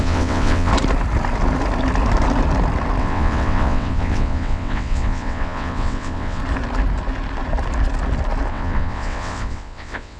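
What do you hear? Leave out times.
Cannondale Scalpel Carbon 2 mountain bike ridden fast down a dirt trail: its tyres rolling over gravel and the bike rattling, under steady wind rumble on the action camera's microphone.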